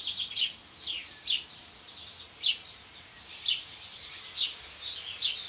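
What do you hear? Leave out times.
A bird chirping.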